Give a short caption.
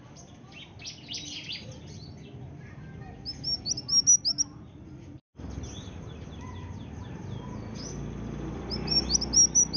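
Female kolibri wulung sunbird calling: bursts of high, sharp chirps that each rise and hook over, several times with pauses between.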